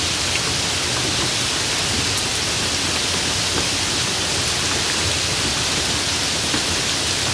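Water splashing steadily from the small central jet of a stainless-steel drinking-fountain bowl, an even, unbroken rush of water noise.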